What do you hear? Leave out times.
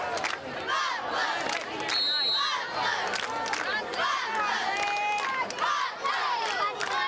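Football crowd yelling and cheering, many voices shouting at once.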